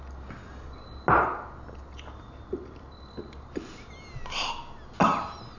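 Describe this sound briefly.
A man clearing his throat and coughing after swallowing beer the wrong way.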